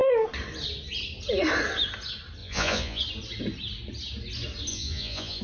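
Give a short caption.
A dog giving drawn-out, sliding whining howls, several in a row. These give way to quieter rustling and a few knocks as a husky noses at a cardboard treat box.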